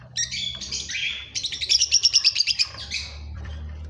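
Caged cockatiels chirping: high calls start about half a second in, then a fast run of about ten chirps a second that fades out near three seconds.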